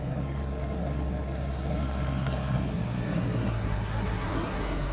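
A motor vehicle engine running steadily, with a rushing haze over it; the engine's note shifts about two and a half seconds in.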